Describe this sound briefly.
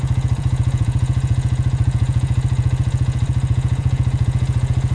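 Vehicle engine idling: a steady, unchanging low hum.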